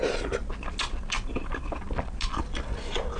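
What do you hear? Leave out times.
Close-miked eating sounds.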